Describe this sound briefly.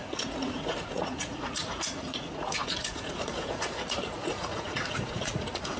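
Two people eating boiled dumplings: close-up chewing, with scattered light clicks and taps of chopsticks against a metal tray.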